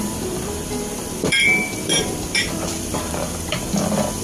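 Peanuts frying in hot oil in a pot, sizzling steadily, while a wooden spatula stirs them. About one and a half seconds in, three sharp knocks come from the spatula striking the pot.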